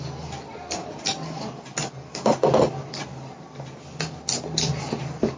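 Eating sounds: a scatter of short, sharp clicks and crunches as fish and rice are eaten by hand, loudest in a cluster about halfway through.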